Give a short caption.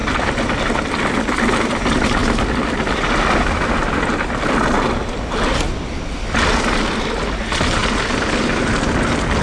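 Wind buffeting the action camera's microphone over a mountain bike's knobby tyres rumbling and chattering on a packed-dirt trail at speed.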